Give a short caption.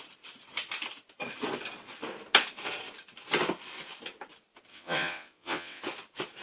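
A man breathing hard and grunting with effort while working overhead at a ceiling light fixture with a screwdriver. Scattered sharp clicks and scrapes of the tool on metal.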